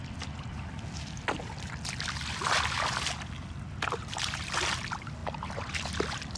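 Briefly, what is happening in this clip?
Bare feet sloshing and splashing through shallow muddy water, in irregular splashes over a steady low background rumble.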